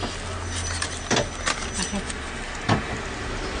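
Four sharp knocks inside a car cabin, spread over a few seconds with the last the loudest, over a low steady rumble.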